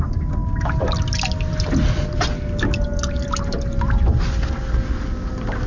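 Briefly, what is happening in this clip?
Water splashing and dripping at the side of a boat, with many small knocks and clicks, over a steady low rumble and a faint whine that falls slowly in pitch.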